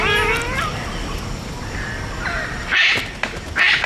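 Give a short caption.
Palm cockatoos calling.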